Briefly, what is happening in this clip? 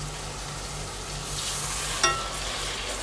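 Ribeye steak sizzling in hot oil and butter in a frying pan, a steady frying hiss.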